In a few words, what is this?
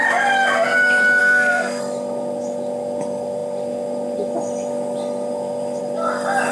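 rooster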